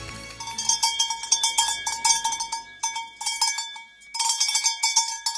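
A small metal goat bell shaken by hand, ringing in quick, irregular clanks, with a brief pause about two-thirds of the way through.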